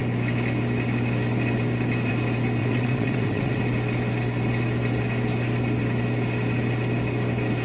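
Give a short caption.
Reef aquarium equipment running, its circulation pumps and SeaClone protein skimmer: a steady low hum with an even hiss of moving water.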